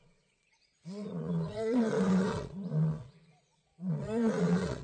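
Asiatic lion roaring: two long bouts of about two seconds each, with a third starting near the end.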